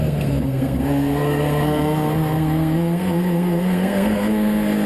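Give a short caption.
Vauxhall Nova's naturally aspirated race engine on individual throttle bodies, driven hard on track.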